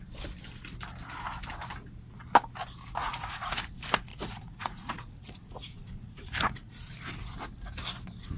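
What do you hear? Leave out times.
Paper and card rustling, scraping and light taps as hands handle card sleeves, plastic disc cases and the glossy pages of a photobook being flipped.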